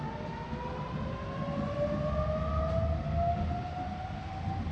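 Double-deck electric suburban train pulling out of the platform, its traction motors giving a whine in two tones that slowly rises in pitch as it gathers speed. Under the whine is a low rumble of wheels on the rails, which swells about two seconds in.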